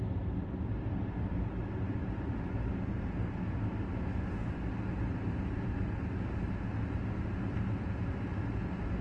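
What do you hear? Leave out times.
Steady road and engine noise of a car driving on an expressway, heard from inside the cabin: a continuous rush of tyre and wind noise over a low engine hum.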